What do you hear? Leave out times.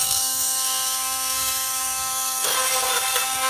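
Oscillating multi-tool running and cutting through the bottom lip of a GRP (fibreglass) roof trim.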